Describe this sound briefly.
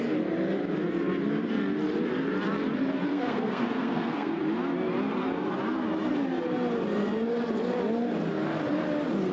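Several midget race cars running laps on a dirt oval, their four-cylinder engines overlapping and repeatedly rising and falling in pitch as the drivers accelerate and lift off the throttle.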